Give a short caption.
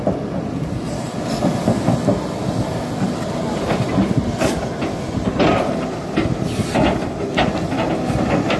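Tracked hydraulic excavator digging in earth: its diesel engine running steadily under load.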